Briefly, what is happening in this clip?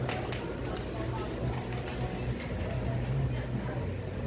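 Grocery store background noise.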